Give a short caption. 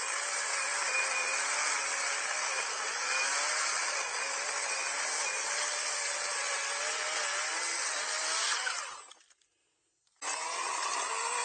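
Badger 40-volt brushless cordless chainsaw cutting through a tree limb. The motor's whine wavers in pitch as the load on the chain changes.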